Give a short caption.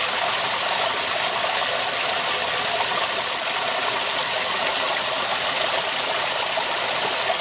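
Small waterfall splashing in many thin streams over rocks into a shallow pool: a steady, unbroken rush of falling water.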